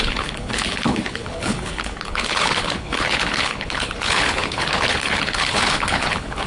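Clear plastic bag crinkling and rustling in short, irregular bursts as a coilover strut is worked out of it by hand, with a sharp knock about a second in.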